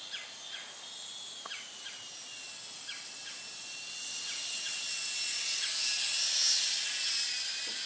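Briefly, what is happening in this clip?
Small electric motor and propeller of a ParkZone Ultra Micro J-3 Cub radio-control plane whining at a high pitch in flight. The tone wavers up and down and swells louder several times.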